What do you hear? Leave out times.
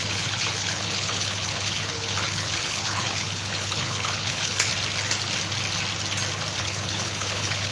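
Chicken skewers deep-frying in hot oil: a steady, dense sizzle of bubbling oil, with a few sharp clicks.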